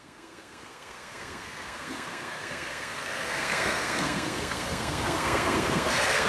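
Small waves washing up on a sandy beach, fading in from silence and growing steadily louder, with a wave swelling about three and a half seconds in and another near the end.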